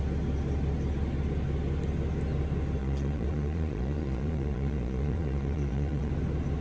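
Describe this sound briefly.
Cummins ISL9 diesel engine of a 2011 Orion VII 3G transit bus running steadily with a low road rumble.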